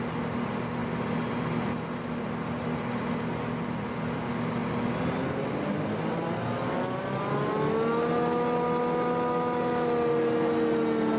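Claas Jaguar 970 self-propelled forage harvester running under load. Its engine and driveline give a steady drone that rises in pitch about halfway through, then holds at a higher, slightly louder pitch.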